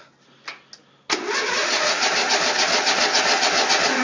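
Electric starter cranking a Briggs & Stratton 12 hp I/C lawn-tractor engine. It starts about a second in and turns over in a steady, rapid chug of about nine compression strokes a second, without the engine catching. This is a cold start on an engine unused for about six months, whose fuel the owner suspects is stale or missing.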